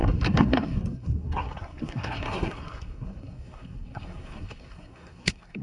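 Wind buffeting the microphone and choppy water lapping at a kayak, with scattered light knocks and clicks. The wind gust dies down after about a second, and a single sharp click comes near the end.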